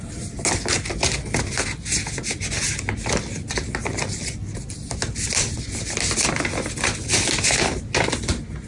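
Paper and plastic packaging rustling and crinkling in the hands, with scattered small clicks and one sharper click about five and a half seconds in.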